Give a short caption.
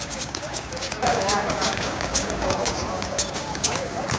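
A football struck again and again by feet during freestyle juggling.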